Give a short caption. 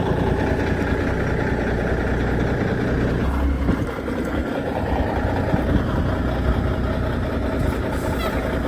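Peterbilt big-rig diesel engine idling steadily.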